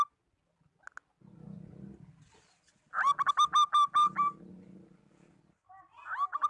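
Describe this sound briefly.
Female zebra dove (perkutut) calling.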